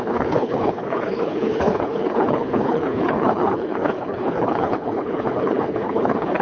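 Steady vehicle running noise with wind on the microphone.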